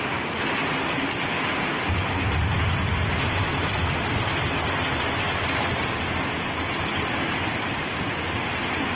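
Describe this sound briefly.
Heavy rain mixed with centimetre-sized hail pelting the ground and yard clutter in a dense, steady downpour.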